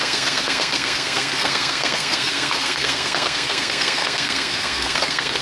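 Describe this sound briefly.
Steady rain patter: an even hiss sprinkled with many small ticks of drops.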